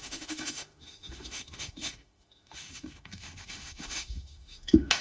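Brush scrubbing moss and soil off a bonsai's root base, in short scratchy strokes with brief pauses. A sharp knock comes about five seconds in.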